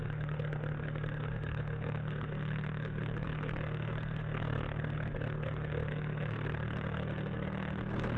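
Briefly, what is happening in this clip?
Engine of the recording vehicle running steadily at cruising speed, with road and wind noise, heard from on board.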